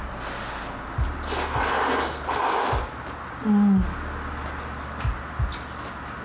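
Two loud slurps of thick udon noodles in curry sauce, about one and a half and two and a half seconds in, followed by a short hummed "mm". Soft low knocks are scattered through the rest.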